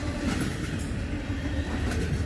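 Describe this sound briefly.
Freight train cars rolling past at track speed: a heavy, steady rumble broken by irregular clicks of wheels over rail joints, with thin high-pitched wheel squeal that comes and goes.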